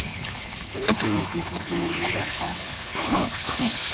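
Macaques making short, pitch-bending calls among low voices of people.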